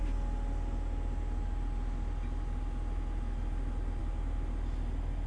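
Truck-mounted crane's diesel engine running steadily under load while lowering a suspended load, with a steady whine that sets in at the start and holds.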